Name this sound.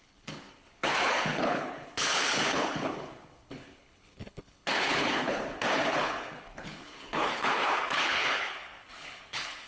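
hatchet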